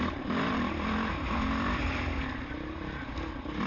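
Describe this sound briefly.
Dirt bike engine heard from the rider's helmet, its pitch rising and falling as the throttle is worked over a rough dirt trail.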